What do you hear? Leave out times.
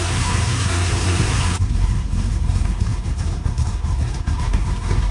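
A 5.3 LS V8 in a 1968 GMC Suburban running steadily. It is running smoothly now that a new cam sensor has been fitted.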